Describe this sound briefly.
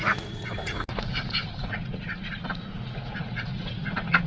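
Stone pestle crushing and rubbing garlic cloves on a flat grinding stone.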